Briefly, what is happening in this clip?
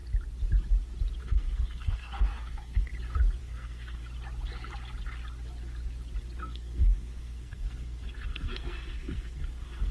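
Muffled pool water heard through a submerged camera: bubbles fizzing and gurgling, with irregular low thuds.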